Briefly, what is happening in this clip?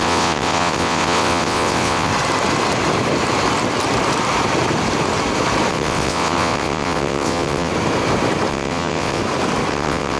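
Honda CB400 Super Four's inline-four engine running steadily on the move, under a steady rush of wind and road noise. The engine note drifts only slightly in pitch.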